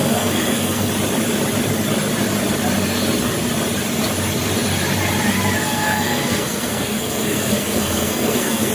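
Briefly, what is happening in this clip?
Hose-fed gas torch being lit.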